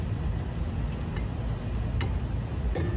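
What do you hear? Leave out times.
Scattered sharp metallic clicks and knocks as tools and brake parts are handled at a car's front wheel hub, over a low steady rumble.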